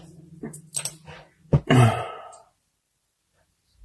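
A person's quiet sigh about halfway through, a short voiced breath falling in pitch, after a few soft breaths and a single click.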